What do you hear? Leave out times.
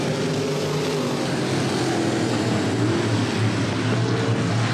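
Dirt-track stock car engines running at racing speed around the oval, the engine note shifting up and down in pitch as the cars go by.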